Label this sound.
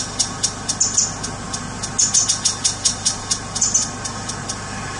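deer call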